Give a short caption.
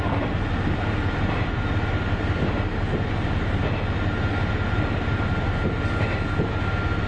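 Ibara Railway diesel railcar heard from inside while running at speed: a steady low engine and rolling drone with the irregular clatter of the wheels over the track.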